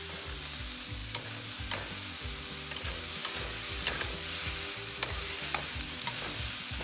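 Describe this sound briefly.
Vegetables and sliced bratwurst sizzling in a hot steel wok, with a metal utensil clicking and scraping against the pan as they are stir-fried.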